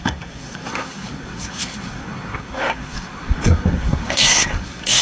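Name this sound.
ratchet wrench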